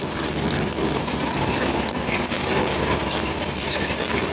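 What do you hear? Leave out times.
Close-miked eating sounds: chewing raw red tilapia, with kitchen scissors snipping slices from the fish and food being handled, scattered with short clicks.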